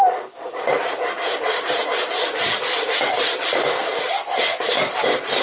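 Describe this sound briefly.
A plastic bowl is rubbed and scraped back and forth on a plastic high-chair tray, a fast run of short scrapes.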